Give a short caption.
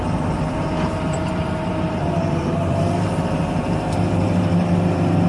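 Excavator's diesel engine and hydraulics running steadily, heard from inside the cab as the boom works.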